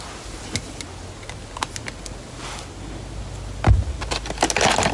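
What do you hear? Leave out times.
Small handling noises.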